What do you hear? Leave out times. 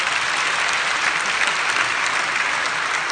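Audience applauding.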